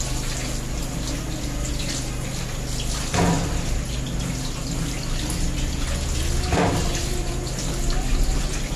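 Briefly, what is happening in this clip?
Water running from a kitchen tap into a stainless steel sink as raw fish pieces are rinsed by hand in a steel bowl, with about six sharp knocks against the bowls along the way.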